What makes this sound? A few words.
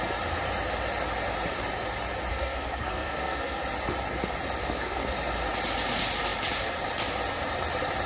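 firework fountain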